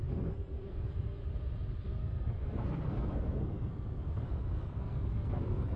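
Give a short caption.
Wind rushing over a GoPro action camera's microphone on a moving bicycle, a steady low rumble, with city car traffic driving past alongside.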